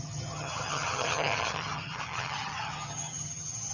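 Pressure washer running steadily with a low hum, while a water stream hisses against vinyl siding, the spray noise swelling about a second in and easing off after two seconds.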